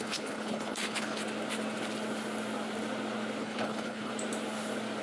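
Steady low hum with an even hiss, with a few faint clicks or taps, about a second in and near the end.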